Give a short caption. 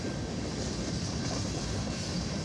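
BNSF covered hopper cars of a grain train rolling past, with a steady rumble and clatter of wheels on the rails and a faint steady high-pitched ring.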